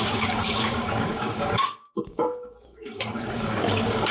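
Kitchen tap running into a stainless steel sink as dishes are rinsed under it. A sharp clink comes a little under two seconds in, the water sound drops away for about a second, and then it runs again.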